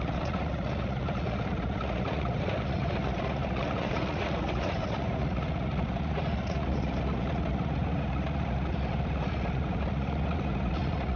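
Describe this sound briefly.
Motorcycle engine running steadily under load as the bike climbs a hill road.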